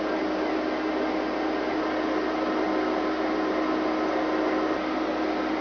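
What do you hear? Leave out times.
Steady mechanical hum and rush inside the cab of an EMD SD60M diesel-electric locomotive, with a constant low droning tone, as the unit's engine and blowers run at idle.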